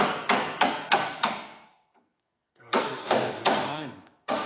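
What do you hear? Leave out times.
Hammer blows driving a chisel into thick body filler on a car's steel body panel, chipping the old filler out.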